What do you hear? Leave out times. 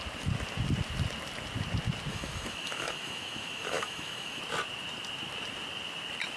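A steady chorus of frogs calling in the background.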